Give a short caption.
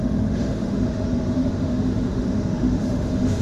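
HTM GTL8 electric articulated tram running along its track: a steady rumble of wheels on rail with an even electric hum over it, growing slightly louder.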